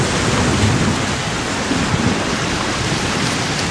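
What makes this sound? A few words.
ambient noise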